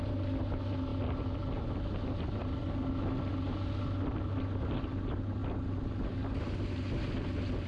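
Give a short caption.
Outboard motor of a small open wooden boat running steadily at speed, a constant low drone, with water rushing along the hull and wind buffeting the microphone.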